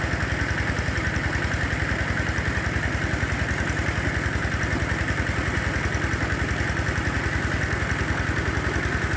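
Engine-driven water pump running steadily with an even, fast throb, loud and unchanging, as it sucks the last water out of a fish pond.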